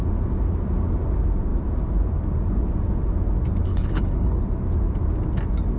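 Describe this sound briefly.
Steady low rumble of a car cruising at highway speed, tyre and engine noise heard from inside the cabin.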